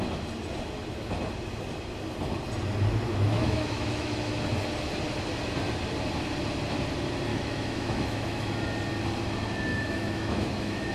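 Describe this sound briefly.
JR Shikoku 1000 series diesel railcar standing at the platform with its engine idling, a steady low hum.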